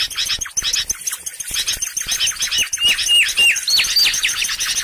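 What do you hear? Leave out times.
Mangrove whistler singing.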